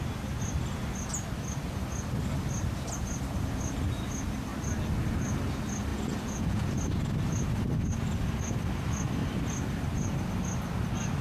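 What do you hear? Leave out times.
An insect chirping.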